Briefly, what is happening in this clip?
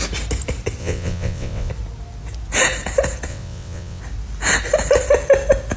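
A cat purring loudly right at the microphone.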